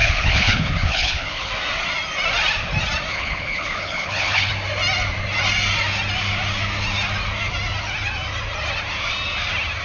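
A large flock of birds calling continuously, many overlapping calls at once.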